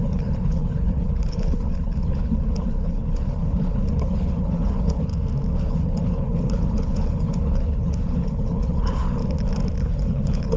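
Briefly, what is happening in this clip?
Cyclocross bike ridden off-road: a steady low rumble of wind and tyre noise with scattered small clicks and rattles from the bike.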